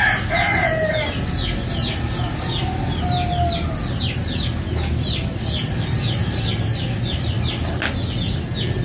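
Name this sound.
rooster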